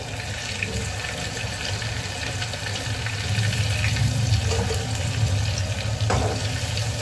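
Paneer cubes sizzling in hot oil in a kadhai as a metal ladle scoops them out, with a few clinks of the ladle against the pan and one sharper knock about six seconds in.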